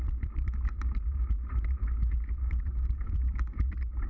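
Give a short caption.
Mountain bike ridden fast along a forest dirt trail: constant rattling and clicking as it jolts over the bumpy ground, under a loud steady low rumble of wind buffeting the microphone.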